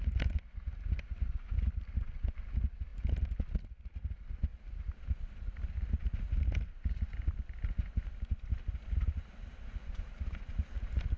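Wind buffeting the microphone as a mountain bike rides over rough dirt singletrack, with a low, fluttering rumble and frequent rattles and knocks from the bike over the bumps.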